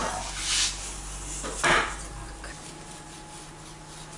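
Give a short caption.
Metal springform cake pan set down and knocked on a plastic cutting board.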